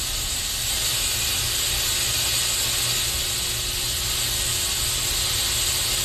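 Continuous hiss of an aerosol spray can, steady and unbroken, with a low rumble underneath.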